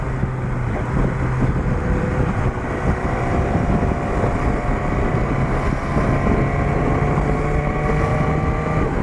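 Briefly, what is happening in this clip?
BMW S1000R inline-four engine running at road speed under heavy wind rush over the microphone.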